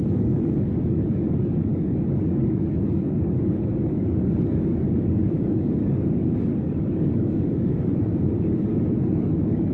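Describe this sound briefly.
Jet airliner take-off heard from inside the passenger cabin.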